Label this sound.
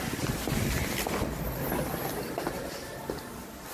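footsteps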